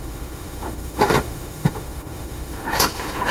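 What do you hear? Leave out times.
Scattered wooden knocks and clunks as sawn boards are shifted on the chainsaw mill's frame.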